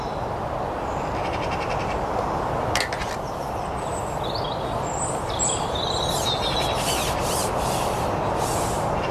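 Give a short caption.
Small songbirds chirping and singing on and off over a steady distant motorway drone.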